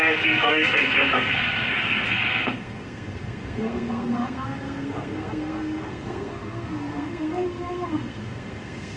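A voice talking over a steady low hum, with a hissy band that cuts off about three seconds in.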